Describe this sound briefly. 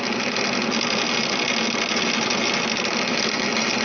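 Metal lathe running with its chuck spinning.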